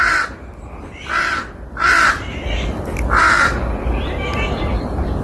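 Crow cawing four times, harsh caws about a second apart, the last one the loudest. Fainter bird calls follow near the end.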